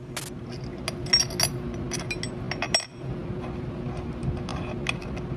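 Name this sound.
hum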